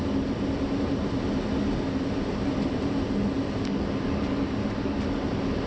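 Steady engine and airflow noise heard inside a Boeing 757-300 flight deck, with a constant low hum under it.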